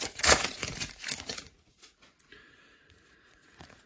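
Foil trading-card pack crinkling as the cards are pulled out of it, for about the first second and a half.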